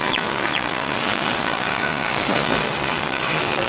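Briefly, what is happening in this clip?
Outdoor street ambience.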